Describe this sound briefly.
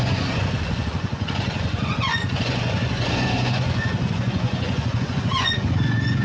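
Motorcycle engine running at low speed in slow traffic, a steady low rumble heard from the rider's seat.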